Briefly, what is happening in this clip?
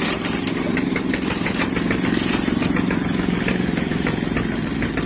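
Small wooden river boat's engine running steadily under way, a constant drone with a fast rattling tick.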